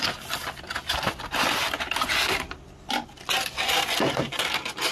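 Cardboard figure box and clear plastic blister tray being handled as the tray is slid out of the box: an irregular string of light crackles, clicks and scrapes.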